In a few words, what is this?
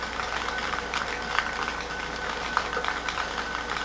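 lottery machine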